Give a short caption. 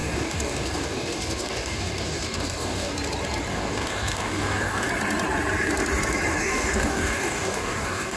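Large-scale (G-scale) model freight train rolling steadily along garden railway track: a continuous rumble of many metal wheels on the rails, with scattered faint clicks.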